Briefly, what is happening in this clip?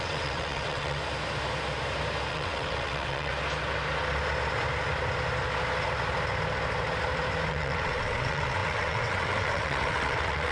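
Yufuin no Mori diesel express train pulling slowly alongside, its diesel engines running with a steady low hum and wheels running on the rails, growing louder as the cars come past.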